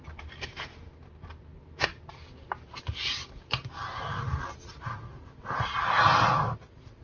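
A sheet of printer paper being folded in half and creased by hand: soft taps and paper rustles, then several sliding swishes as fingers run along the fold, the longest about five and a half seconds in, and a sharp tap near the end.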